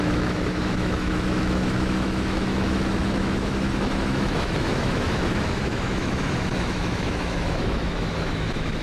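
Aprilia RS 457's parallel-twin engine running at high speed under heavy wind rush on the microphone. The steady engine note drops away about halfway through as the throttle is rolled off and the bike slows, leaving mostly wind noise.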